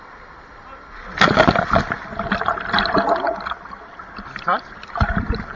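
A person jumping from a rock ledge into a pool: a loud splash about one and a half seconds in, then voices and water sloshing close by, over the steady rush of a waterfall.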